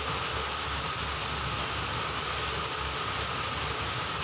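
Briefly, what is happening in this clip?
Sugar-powder grinding machine running under load, grinding sugar into powder: a loud, steady hiss with a high, even whine running through it.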